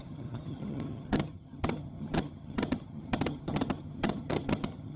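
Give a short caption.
Aerial fireworks display: shells bursting with sharp bangs over a continuous low rumble.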